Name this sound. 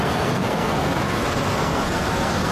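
surf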